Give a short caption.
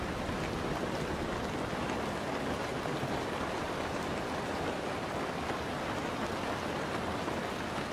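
Steady rain falling, an even hiss of many drops.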